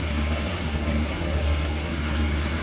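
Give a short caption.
Diesel engine of a standing passenger train idling steadily: a deep, even throb with a faint steady whine above it.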